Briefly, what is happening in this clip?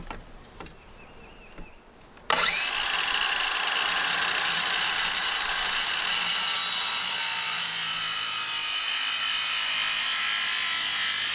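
A few light knocks.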